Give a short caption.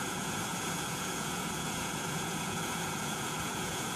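Homemade gas brazing torch burning with a steady, unbroken rush of flame and gas as it heats a joint for brazing.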